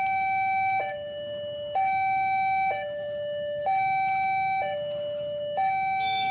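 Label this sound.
level crossing alarm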